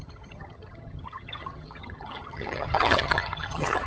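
Sea water lapping and trickling among shoreline rocks, with a louder spell of splashing about three seconds in.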